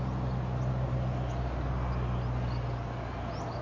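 Steady low hum and hiss of outdoor background, with a few faint, short, high bird chirps scattered through it.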